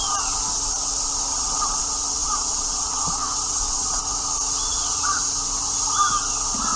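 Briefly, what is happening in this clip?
Outdoor birdsong ambience.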